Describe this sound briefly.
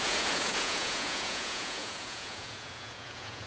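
Dense swarm of homemade sulfur-and-gunpowder rockets firing at once, a steady loud rushing hiss with no break.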